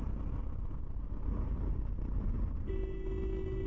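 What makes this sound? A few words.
car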